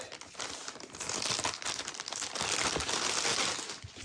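Packaging being handled and crinkled as it is opened, in irregular rustling bursts that grow louder near the end.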